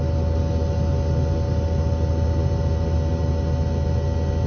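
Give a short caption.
Rolls-Royce BR715 turbofan of a Boeing 717-200 at climb thrust, heard from inside the cabin right beside the rear-mounted engine. A loud, steady low rumble with several steady whining tones above it.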